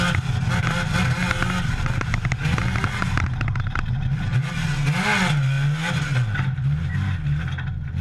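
Dirt late model race car's V8 engine, heard from inside the cockpit, running on the track with its revs rising and falling as the throttle is worked through the turns. Chassis rattles and clatter run over the engine note.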